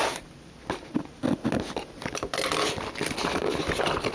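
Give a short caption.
Cardboard box being opened by hand.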